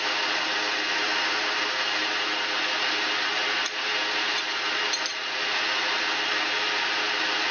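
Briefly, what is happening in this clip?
Blanchard 18-36 vertical rotary surface grinder running under power, a steady machine hum with a few constant whining tones.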